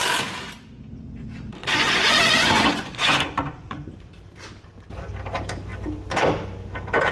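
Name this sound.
impact wrench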